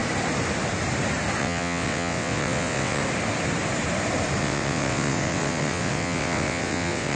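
Fast mountain river rushing over a weir: a steady, unbroken noise of white water.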